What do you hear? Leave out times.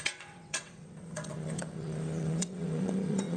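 Metal hand tools clinking and knocking on a Honda GX160 engine as its spark plug is taken out.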